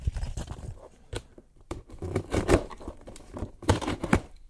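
A cardboard box being handled and cut open with a knife: irregular scraping, tearing and crinkling with scattered knocks.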